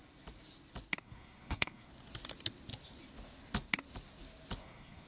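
Computer mouse clicking: about a dozen short, sharp clicks at uneven intervals, some in quick pairs.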